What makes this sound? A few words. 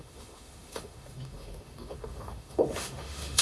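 eating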